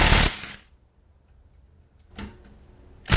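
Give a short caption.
Impact wrench hammering out the axle carrier's clamp bolts in three bursts.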